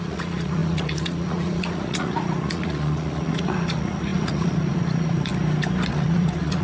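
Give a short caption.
Chewing and crunching on roasted tarantula, with many short sharp clicks scattered throughout, over a steady low drone.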